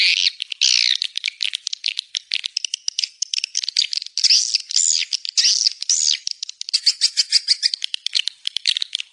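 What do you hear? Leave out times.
Swiftlet calls.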